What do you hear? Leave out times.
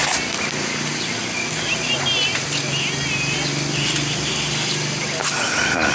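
Rural outdoor ambience: a steady high insect drone.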